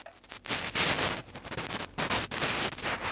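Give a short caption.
Hands moving a LEGO minifigure on a brick set.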